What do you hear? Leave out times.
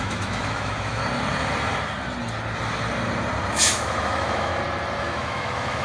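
Semi-truck's diesel engine running at low speed as the tractor-trailer maneuvers.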